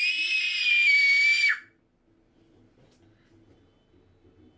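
A toddler's loud, high-pitched squeal of excitement, held on one pitch and cutting off sharply a little under two seconds in.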